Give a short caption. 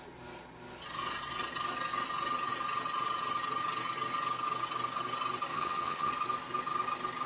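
INGCO SS852 85 W electric scroll saw running with its blade cutting a wooden board fed by hand.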